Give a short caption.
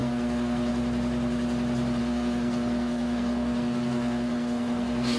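A steady low hum, one strong tone with several fainter higher tones above it, holding level throughout.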